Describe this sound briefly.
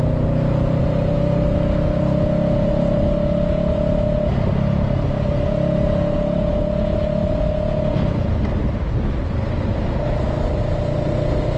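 Honda Rebel 500 motorcycle's parallel-twin engine running while riding at around 30 to 40 mph, mixed with steady wind rush and road noise.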